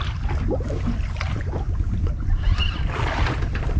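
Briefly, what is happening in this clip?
Water sloshing and lapping against the hull of a small drifting boat over a steady low rumble, with scattered small clicks and knocks.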